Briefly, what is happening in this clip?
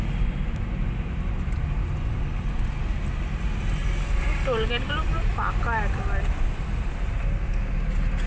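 Steady low rumble of a car's engine and tyres, heard from inside the cabin while driving.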